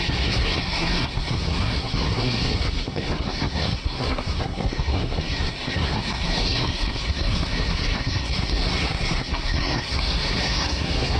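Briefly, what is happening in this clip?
Express train running at speed, heard from on board: a loud, steady rumble and rush of wheels on the rails.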